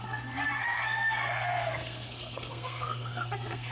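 A gamecock crowing once, a long call starting about half a second in, followed by smaller calls from other fowl in the pens. A steady low hum runs underneath.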